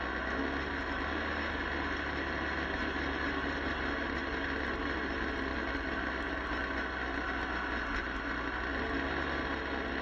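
Motorcycle engine running steadily at cruising speed, with constant wind and road rumble on the bike-mounted action camera's microphone.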